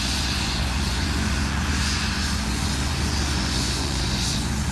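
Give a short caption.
AgustaWestland AW109 twin-turbine helicopter running on the ground with its rotors turning at a steady speed: a constant low rotor beat under turbine noise.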